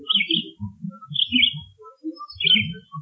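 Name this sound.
bird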